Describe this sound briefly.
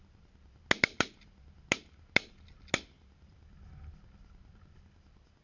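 A volley of shotgun fire from several hunters.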